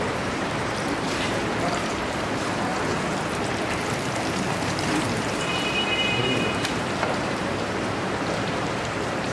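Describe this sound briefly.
Steady dense hiss.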